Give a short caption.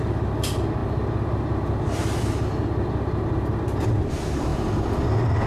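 JR Shikoku 1000 series diesel railcar idling at a standstill, a steady low engine drone.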